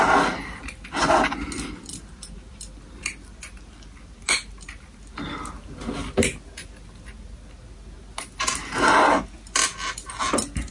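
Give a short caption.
Pruning snips cutting small yew branches: several sharp clicks as the blades close, with bouts of rustling between the cuts.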